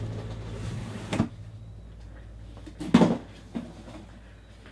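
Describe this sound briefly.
Cardboard shipping case being opened and handled: flaps pulled open and cardboard boxes knocked, slid and set down on a table. There are several knocks and thumps.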